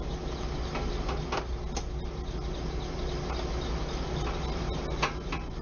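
Steady low machinery hum with a thin high whine running through it, and a few sharp clicks about one and a half seconds in and again near the end, while liquid refrigerant is being let into the system through the manifold gauge set.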